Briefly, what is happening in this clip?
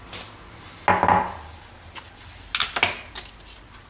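Light clinks and knocks of kitchen utensils against a bowl and metal baking tray while melted chocolate is poured and spread.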